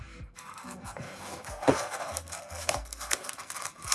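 Crinkling and rustling of packaging as a wrapped mini poster set is pulled from a cardboard kit box and handled, with a few soft knocks.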